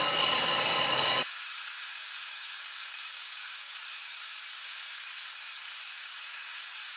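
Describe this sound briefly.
Gas torch flame hissing steadily as it heats a stainless steel 304 bolt red hot, over a steady high whine.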